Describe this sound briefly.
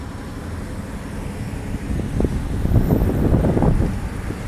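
Street traffic: cars running and driving past at low speed, a steady low rumble of engines and tyres.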